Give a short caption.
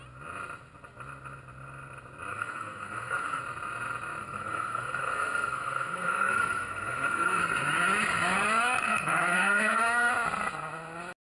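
Rally car engines at full throttle as cars pass on a gravel stage.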